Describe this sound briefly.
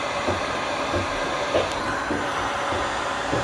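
Wagner heat gun running at its 1300 °F setting, its fan giving a steady hiss.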